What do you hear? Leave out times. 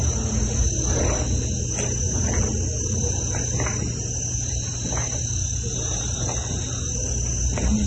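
Crickets chirring steadily in a high continuous trill. Faint scattered taps and knocks come from a barefoot person doing push-ups on a tiled floor.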